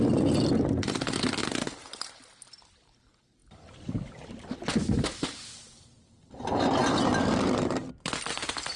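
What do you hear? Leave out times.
Glass bottles and jars shattering one after another.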